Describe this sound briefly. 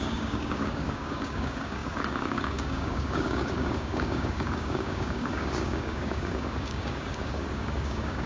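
Steady street noise of a large crowd marching without chanting or talking: a low traffic-like rumble under the shuffle of many feet, with a few short high chirps.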